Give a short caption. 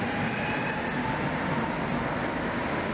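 Rubber-tyred Montreal metro trains running in underground stations, a loud steady roar throughout. In the first part a train's motors give a rising whine as it pulls away. After a sudden cut another train comes into a station with a low falling tone.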